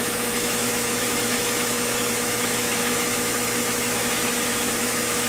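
Small metal lathe running steadily while a turning tool cuts a taper in tool-steel stock: an even motor hum with a constant hiss.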